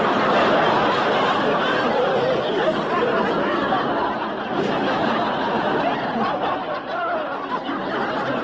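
Several people laughing and chattering together, a continuous mix of laughter and voices.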